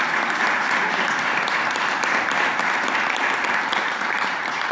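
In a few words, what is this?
audience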